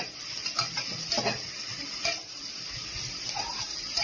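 A spoon stirring chicken pieces in an aluminium pressure cooker, with a few irregular scrapes and clinks against the pot.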